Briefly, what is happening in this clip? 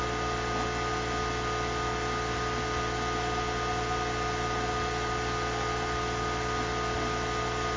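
Steady electrical hum with hiss, holding several fixed tones and never changing.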